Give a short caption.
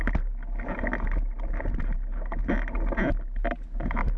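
Dirt bike engine running at low revs on a steep, rocky downhill, with frequent knocks and rattles as the bike jolts over loose rocks.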